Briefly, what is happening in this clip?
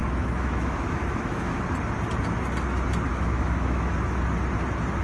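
Steady drone inside an airliner cabin: a constant low hum under an even hiss.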